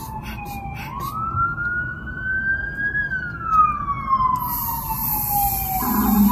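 Emergency vehicle siren in a slow wail, its pitch falling, rising for about two seconds, then falling again. Near the end a low steady hum comes in.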